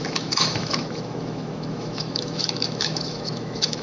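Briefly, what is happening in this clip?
Small clicks and taps of paper and straws being handled on a table.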